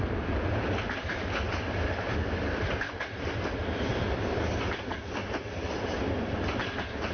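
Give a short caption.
Railway passenger coach running along the track: a steady rolling rumble with the wheels clicking over rail joints.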